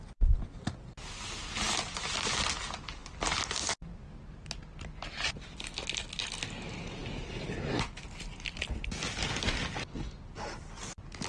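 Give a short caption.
Plastic packaging bags, a clear sleeve and a black poly mailer, crinkling and rustling in uneven bursts as they are handled and folded, with a few sharp clicks.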